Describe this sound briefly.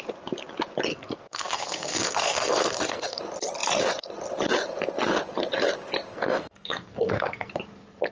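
Close-miked eating sounds: a rapid run of crisp crunching bites and chewing on crispy fried snacks, with a few longer hissy stretches of noodles being slurped.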